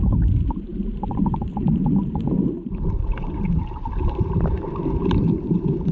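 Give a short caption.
Muffled underwater gurgling and sloshing of seawater in irregular surges, heard through a GoPro's waterproof housing while snorkelling.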